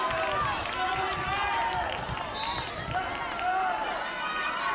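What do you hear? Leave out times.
Gym sound of a volleyball rally: the ball being struck and sneakers squeaking on the hardwood court, with players and spectators shouting throughout.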